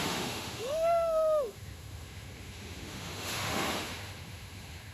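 Surf washing on the shore as a steady rushing noise, swelling with a breaking wave about three and a half seconds in. About a second in comes a single short call, held for under a second, that rises and then falls in pitch.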